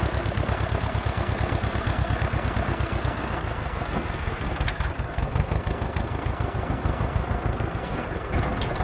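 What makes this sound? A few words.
tractor engine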